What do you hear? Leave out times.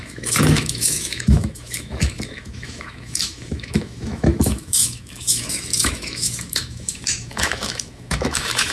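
Eating fried chicken wings: irregular bites, crunches and chewing, with sharp clicks scattered throughout.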